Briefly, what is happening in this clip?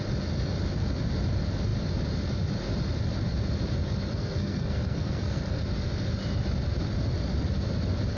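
Steady rush of wind and road noise from a motorcycle being ridden along a road, with its engine running underneath.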